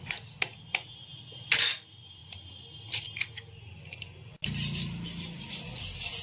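Eggs tapped and cracked against the rim of a steel bowl, a series of short, sharp clicks and shell cracks. About four and a half seconds in, a wire whisk starts stirring the eggs into wet spice paste in the steel bowl, a steady scraping.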